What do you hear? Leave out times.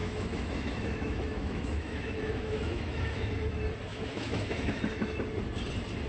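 Double-stack intermodal freight cars rolling steadily past at close range: a continuous heavy rumble of steel wheels on rail, with clicking over rail joints and intermittent high wheel squeal.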